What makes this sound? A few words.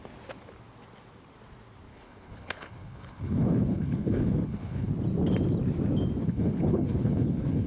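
baseball mitt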